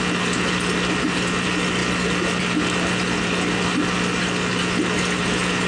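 Steady running water from aquarium filtration, with a low electrical hum from pumps and a few faint short ticks.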